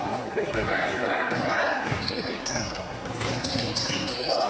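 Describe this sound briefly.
A basketball being dribbled on a hardwood gym floor, with spectators' and players' voices echoing around the hall.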